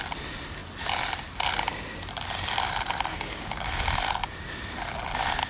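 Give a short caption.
A person breathing hard.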